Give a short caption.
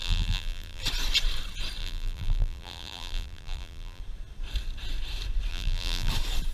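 Brushless motor and drivetrain of a 6S ARRMA Siren RC truck whining in repeated throttle bursts as it drives over gravel, swelling and fading a few times.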